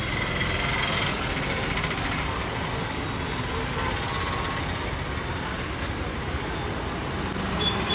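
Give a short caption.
Busy street traffic running steadily.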